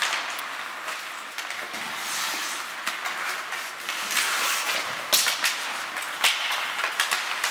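Ice hockey play on the rink: skates scraping and carving the ice, with sharp clacks of sticks and puck, several of them in the second half.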